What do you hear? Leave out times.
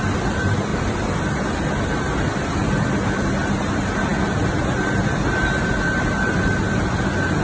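Steady running noise of a flooring UV coating line: roller coaters, conveyor belts and UV curing units.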